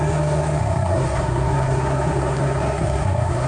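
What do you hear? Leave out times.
Vector 500 4x4 UTV engine running under way at speed.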